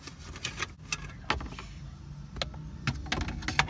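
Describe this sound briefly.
Socket ratchet with an extension clicking in uneven runs as the radio's 10 mm mounting screws are turned out.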